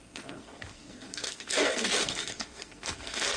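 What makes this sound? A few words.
card pack wrapper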